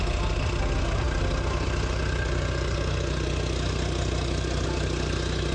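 Small tiller-steered outboard motor running at a steady speed, driving a mini inflatable boat along.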